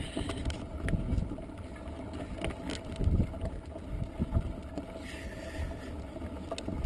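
Wind buffeting the microphone of a camera on a mountain bike as it rolls over a rough grass-and-gravel track, with scattered knocks and rattles from the bike over the bumps.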